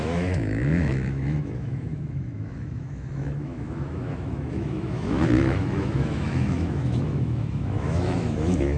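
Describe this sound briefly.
Motocross bikes' engines revving on a dirt supercross track, the pitch climbing and dropping over and over as riders open and close the throttle through the jumps and turns, with more than one bike running at once.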